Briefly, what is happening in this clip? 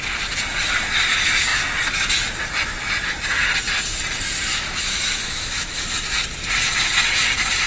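Steady loud hiss of compressed air from a hand-held air tool worked on the diesel fuel line, with scattered light clicks, while the fuel system is purged of air.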